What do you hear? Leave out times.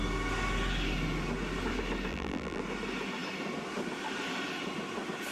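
Red double-deck regional push-pull train with an electric locomotive at the rear passing close by at speed.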